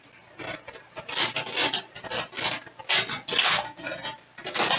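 Trading cards being handled and flicked through by hand: a run of short, scratchy card-on-card rustles, several a second.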